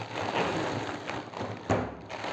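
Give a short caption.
Clear plastic packaging bag crinkling and rustling as the coiled hose of an aquarium siphon pump is pulled out of it, with several sharper crackles.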